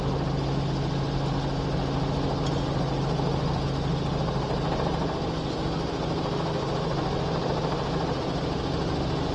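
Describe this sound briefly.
Robinson R44 helicopter's piston engine and rotors running steadily as it hover-taxis at walking pace, heard from inside the cockpit as an even, unchanging low drone and hum.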